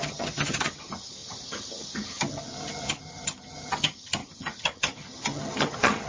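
Quick metallic clicks and clatter. About two and a half seconds in, an electric fuel pump whines for about a second and a half as it primes, spinning up and then cutting off. A low steady hum starts near the end.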